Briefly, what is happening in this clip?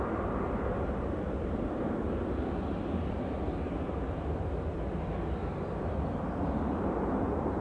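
Airbus A321 airliner's twin jet engines at takeoff thrust as it climbs away.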